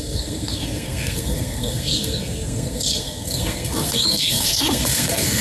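Scattered bird chirps and short calls, livelier near the end, over a steady low rumble.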